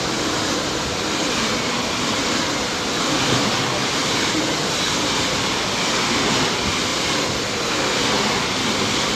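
Deutsche Bahn ICE high-speed electric train passing by, a steady rushing noise of wheels on rails and air.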